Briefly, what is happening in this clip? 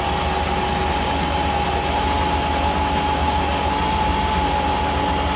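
1998 Chevy C1500 pickup's engine idling steadily, heard from underneath the truck beside the starter, with a steady whine running through the idle.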